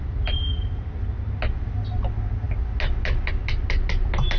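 Chalk tapping on a blackboard as short strokes are drawn: a few single ticks, then a quick run of sharp taps, about four to five a second, over the last couple of seconds. A steady low hum runs underneath.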